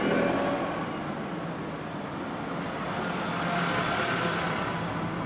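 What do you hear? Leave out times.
Double-deck buses and a double-deck coach driving past close by on a street, the engine and tyre noise swelling as each one passes.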